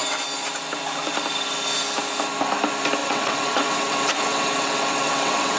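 Pipe clamps being tightened across a glued-up pine board panel: scattered clicks and knocks over a steady machine hum that stops shortly before the end.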